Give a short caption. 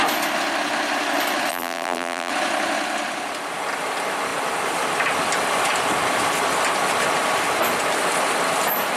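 Heavy truck's diesel engine idling steadily.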